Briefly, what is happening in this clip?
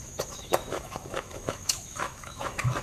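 Close-miked eating sounds: irregular wet chewing, lip smacks and mouth clicks as someone chews a mouthful of spicy papaya salad with squid.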